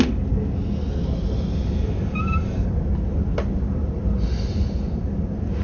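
Dry-erase marker on a whiteboard: a tap as it meets the board and a brief squeak as a tally stroke is drawn, with sharp clicks about a third of a second and three seconds in, over a steady low hum.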